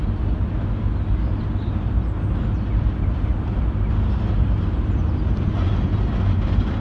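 VL11M electric locomotive hauling a freight train, approaching: a steady low rumble that grows slowly louder, with faint ticking in the second half.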